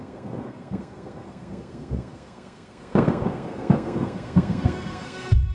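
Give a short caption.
Thunderstorm.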